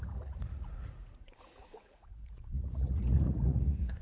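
Wind buffeting the microphone: a low, uneven rumble that dies down around the middle and picks up again about three seconds in.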